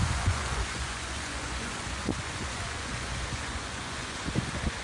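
Steady hiss of water from park fountain jets splashing into their basin. A few sharp clicks cut through it, the loudest a little over two seconds in.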